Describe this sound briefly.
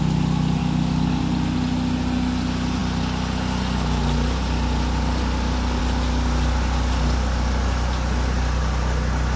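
Gasoline engine of a walk-behind rear-tine garden tiller running steadily while tilling sand into clay soil.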